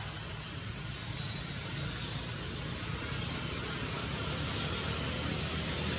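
A steady low rumble, like motor traffic, growing a little louder near the end, with a few faint, short high-pitched whistles.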